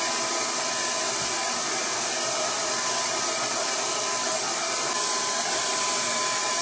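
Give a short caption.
Red by Kiss double-layer pik blow dryer running steadily on its high setting: a loud, even rush of air with a constant whine from its motor.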